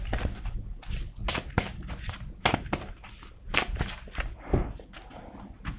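A deck of Petit Lenormand oracle cards being shuffled and handled by hand: a run of irregular sharp card snaps with softer rustling between them.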